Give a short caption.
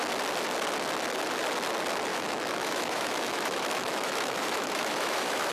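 Onboard sound of a BMW F650 motorcycle at road speed: a loud, steady rush of wind over the microphone, with engine and road noise blended in and no separate engine note standing out.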